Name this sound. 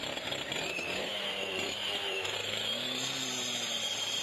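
cut-off saw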